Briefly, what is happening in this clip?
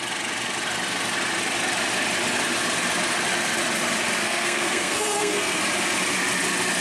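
Diesel-electric locomotive hauling a passenger train past: engine running and wheels rumbling on the rails.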